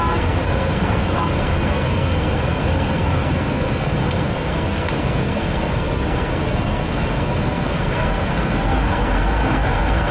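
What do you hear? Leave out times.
Steady jet-engine rumble and whine from an airliner taxiing at low power.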